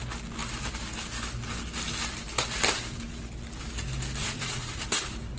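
Packaging being handled and unwrapped: irregular crinkling and rustling, with a couple of sharper crackles about halfway through and near the end.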